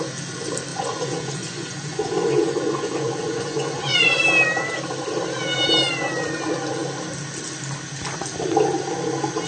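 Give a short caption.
A Scottish kitten meowing loudly in protest at being bathed: high, falling-pitch meows in short runs with long gaps between, over a tap running into a sink and water splashing on fur and hands.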